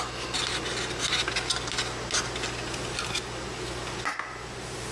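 Hands handling a stack of thick trading cards and their black box: light clicks and ticks of cards and box, with one sharper click about four seconds in.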